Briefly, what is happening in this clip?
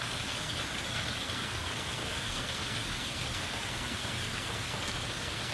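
Steady rush of a small waterfall pouring into a pool, with a few sharp splashes as gharials snap at fish in the water.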